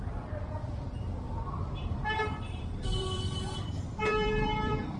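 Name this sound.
car horn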